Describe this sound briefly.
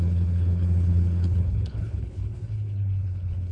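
Bentley inline-six engine idling with a steady low note.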